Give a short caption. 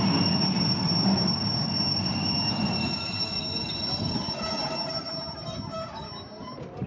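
Rhaetian Railway metre-gauge train, hauled by a Ge 6/6 II electric locomotive, rolling into a station close past.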